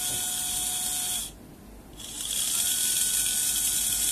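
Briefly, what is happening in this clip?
Brushed DC motor run from a joystick-controlled speed controller.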